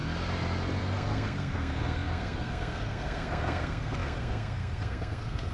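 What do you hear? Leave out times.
Motorcycle engine running under throttle.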